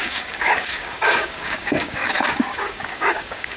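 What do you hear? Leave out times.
Rottweiler panting close to the microphone in short, irregular breaths.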